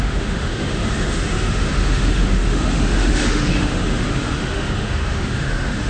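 Steady low rumble of city road traffic passing close by.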